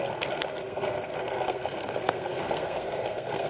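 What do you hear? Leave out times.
Mountain bike rolling over a rough dirt trail: steady tyre noise with the frame and parts rattling and clattering over bumps, with sharp knocks here and there.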